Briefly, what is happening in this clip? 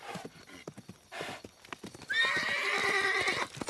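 Horse hooves clip-clopping in a rapid, continuous patter.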